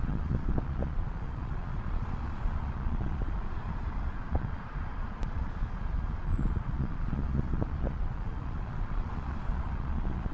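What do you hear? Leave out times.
Wind blowing across a microphone outdoors: a steady low rushing noise with no clear pitch.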